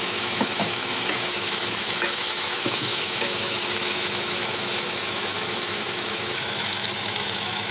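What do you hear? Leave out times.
Broccoli florets sizzling steadily in a nonstick frying pan, with a few light knocks as a wooden spatula stirs them.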